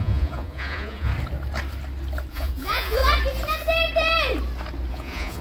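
A high-pitched voice holds a long, drawn-out call for about two seconds midway, rising at the start and dropping away at the end. A steady low rumble lies under it, with a few faint small sounds before it.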